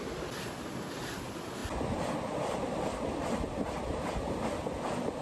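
Steady rush of river water, and from about one and a half seconds in, clothes being scrubbed by hand in a basin of soapy water: a rhythmic swishing and rubbing about three strokes a second.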